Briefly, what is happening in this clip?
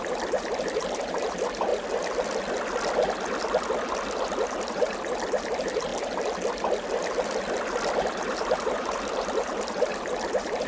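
Shallow woodland stream trickling and babbling steadily over its bed.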